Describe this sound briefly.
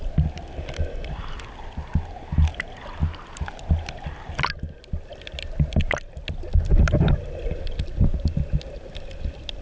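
Muffled underwater water noise picked up by a GoPro camera held below the surface.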